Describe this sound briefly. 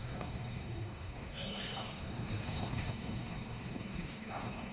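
Crickets trilling steadily at a high pitch, with a few short higher chirps scattered through.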